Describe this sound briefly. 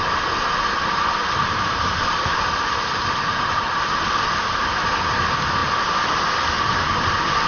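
Steady rush of whitewater from a standing river wave foaming around a surfing whitewater kayak.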